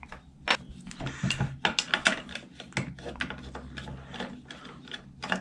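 A screwdriver working the screws of an alternator's metal housing: irregular small metallic clicks, ticks and scrapes as the tool slips and turns and the alternator is handled on the table.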